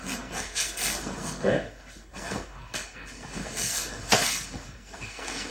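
Soft shuffling steps and clothing rustle as a person moves across padded training mats, with a single sharp knock about four seconds in.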